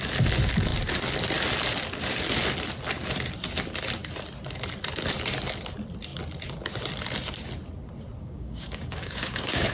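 Packaging crinkling and tearing as a doll is unwrapped by hand, in irregular handfuls that thin out into a quieter stretch late on. A single sharp click near the end is the loudest sound.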